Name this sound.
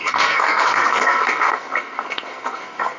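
applause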